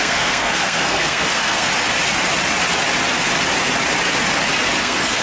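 Heavy rain and strong wind in a violent storm: a loud, steady rush of noise with no letup.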